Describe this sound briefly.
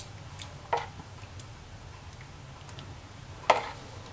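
A metal spoon clinking lightly against dishware while sauce is spooned over food: a few scattered, irregular taps.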